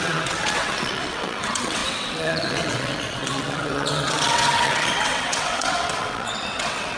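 Badminton racquets striking a shuttlecock during a doubles rally: sharp hits at irregular intervals of roughly half a second to a second, over background chatter.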